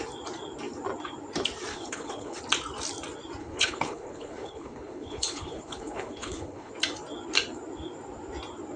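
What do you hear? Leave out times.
Close eating sounds: fingers mixing rice and curry on a steel plate, with chewing and wet mouth smacks as irregular soft clicks.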